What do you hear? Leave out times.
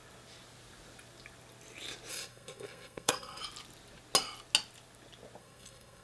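Metal spoon scooping chilli and rice in a bowl.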